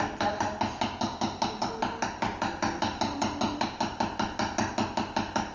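A fork pricking a round of puff pastry: quick, even taps of the tines through the dough onto the worktop, about six or seven a second.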